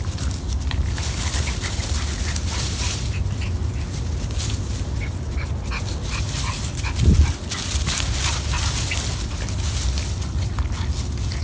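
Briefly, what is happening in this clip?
Boston Terrier puppies play-fighting on grass: short, high puppy whines and small vocal noises among rustling, over a steady low rumble.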